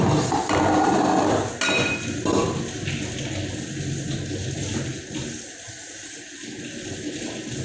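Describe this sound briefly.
Kitchen tap running steadily into a sink as ice is rinsed off frozen fish fillets.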